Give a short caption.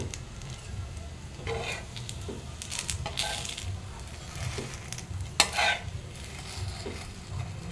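Thin rice-flour crepe sizzling softly in a greased frying pan. A metal spatula scrapes against the pan a few times, in short strokes, as the crepe is filled and rolled.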